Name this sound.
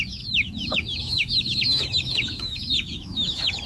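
chicken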